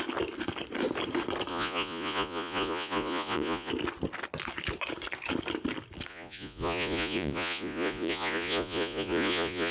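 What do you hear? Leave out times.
A person eating close to the microphone: chewing a mouthful of fried dumpling and noodles, with dense wet clicks and smacks.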